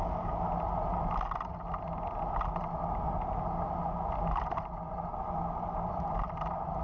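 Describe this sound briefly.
Steady drone of a car driving along a paved road, engine and tyre noise running evenly.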